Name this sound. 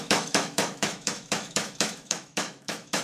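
meat mallet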